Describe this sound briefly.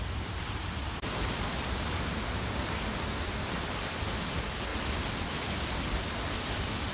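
Steady rushing of water.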